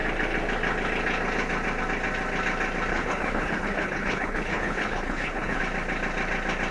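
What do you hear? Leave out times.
Kubota GT5 tractor's small diesel engine cold-starting at −5 °C after glow-plug preheat.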